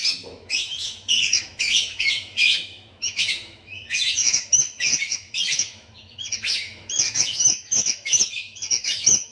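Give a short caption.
Fledgling sooty-headed bulbul (kutilang), about 35 days old, giving fast, high chirping begging calls in a near-continuous stream, with a few short pauses.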